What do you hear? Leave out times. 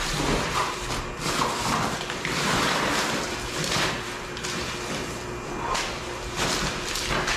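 Plastic tarp crinkling and a duffel bag rustling as the bag is handled and dragged across the tarp, with several louder swishes.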